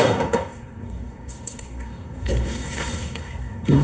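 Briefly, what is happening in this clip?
Stainless steel bowls and a steel wok clanking as they are handled and set down on the stove and counter.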